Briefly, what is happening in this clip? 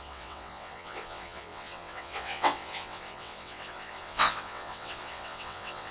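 Chicken curry simmering in a kadai, a steady bubbling hiss, with a few sharp clicks.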